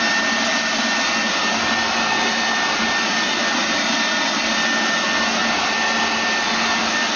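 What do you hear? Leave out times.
Homelite handheld leaf blower switched on: its whine rises as it spins up.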